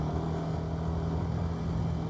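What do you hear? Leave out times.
Yamaha YZF-R125's 125 cc single-cylinder four-stroke engine heard from the saddle while riding, with wind noise. The engine note falls as the bike slows.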